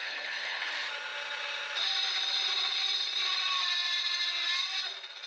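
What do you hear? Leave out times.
Angle grinder running and grinding into the plastic casing of a Dyson Supersonic hair dryer.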